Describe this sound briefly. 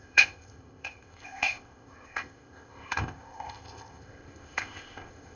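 Steel ladle clinking and scraping against a stainless steel pot of plum jam while jam is ladled out: a handful of sharp, irregular metal clinks.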